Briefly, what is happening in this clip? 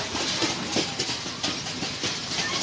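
Passenger train running at speed, heard through an open carriage window: a steady rumble and rush with an irregular clatter of the wheels over the rails.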